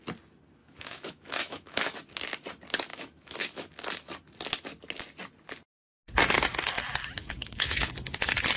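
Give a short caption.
Hands kneading, poking and pressing slime in several short clips. The slime gives stretches of dense sticky crackling and rows of quick, sharp popping clicks, with brief quiet gaps between.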